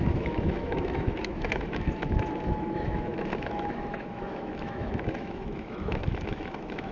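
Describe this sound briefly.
Mountain bike ridden fast over dirt singletrack: wind rushing on the microphone, tyres on loose dirt, and frequent clacks and rattles from the bike over bumps. A faint thin whine slides slowly down in pitch across the whole stretch.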